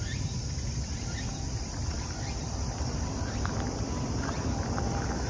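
Steady outdoor ambience of insects chirring in the surrounding trees, an even high hiss with a few faint ticks.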